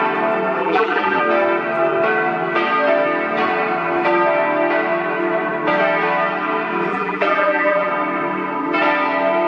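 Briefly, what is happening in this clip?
Four church bells from 1922, tuned D, E, F-sharp and B, ringing together in a partial peal for a service.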